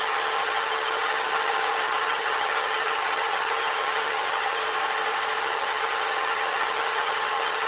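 Cine film projector running: a steady mechanical whirr with a faint hum that does not change.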